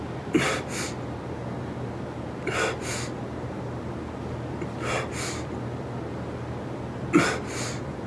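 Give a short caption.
A man breathing hard through push-ups.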